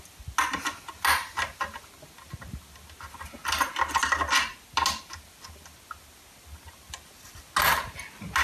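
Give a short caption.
Scattered light clicks and small metallic rattles of hands and a tool working on parts inside a metal amplifier chassis, coming in short clusters.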